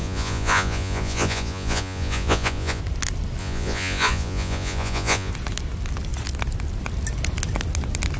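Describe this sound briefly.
Twigs burning in a small folding metal wood stove, crackling with sharp pops scattered irregularly throughout, over a steady low rumble.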